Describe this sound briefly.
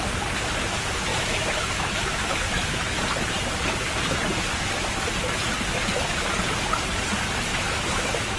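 Running water, a steady rushing and trickling that never pauses.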